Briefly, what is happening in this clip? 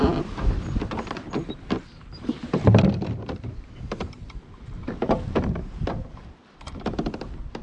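Handling noises in a plastic fishing kayak.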